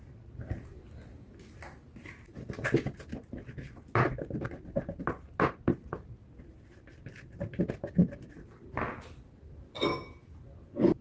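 A spatula scraping thick cake batter out of a plastic mixing bowl into a springform pan: a series of short, irregular scrapes and taps, a few sharper knocks among them.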